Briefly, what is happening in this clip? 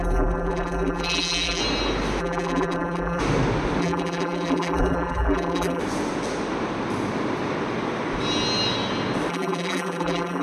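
Steady rushing background noise.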